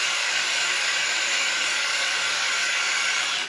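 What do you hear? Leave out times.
Electric drill spinning a stainless steel mix-stir paddle in a plastic fermenter full of honey and cold-brew-coffee mead must.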